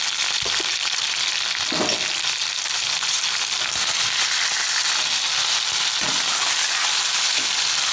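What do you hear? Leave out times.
Frogs frying in oil in a pan, sizzling steadily while being stirred, with a few sharp knocks of the spoon against the pan.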